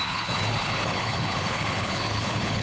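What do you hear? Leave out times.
Qantas Boeing 747-400ER's jet engines running loud and steady: a high, constant fan whine over a broad rush of jet noise.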